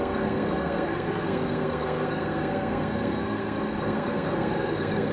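2008 Haas SL-20 CNC lathe running with its spindle turning at about 1,000 RPM: a steady mechanical hum with a thin high whine over it.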